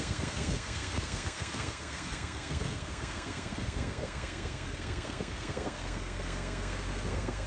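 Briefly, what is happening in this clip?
Floodwater rushing and splashing as a bus ploughs through a deeply flooded road, churning up a bow wave along its side.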